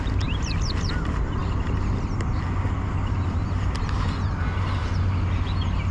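Small birds chirping in short, quick rising and falling notes, several in a rapid cluster about half a second in. Under them runs a steady low rumble.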